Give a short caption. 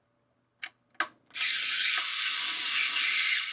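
Small screwdriver tightening the wire terminal screws on a smart light switch module. A few light clicks.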